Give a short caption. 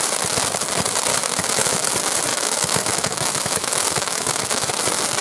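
Fireworks batteries (cakes) firing fanned volleys of stars in quick succession: a steady dense crackle and hiss packed with rapid small pops.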